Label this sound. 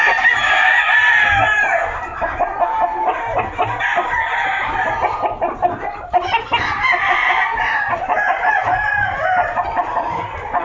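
rooster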